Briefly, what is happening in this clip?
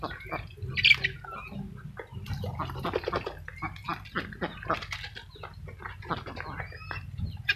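Mixed poultry, Muscovy and white ducks with young chickens, at a feeder: a busy run of short peeps, chirps and clucks.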